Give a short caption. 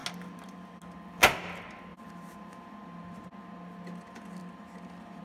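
MIG welder tack- and stitch-welding a sheet-steel corner patch panel into a car body.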